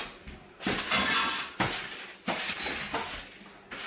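Shards of broken plates clinking and scraping across a hard floor as a broom sweeps them, in repeated strokes about a second apart.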